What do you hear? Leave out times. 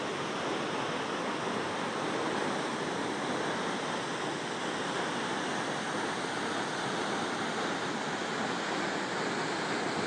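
Waterfall.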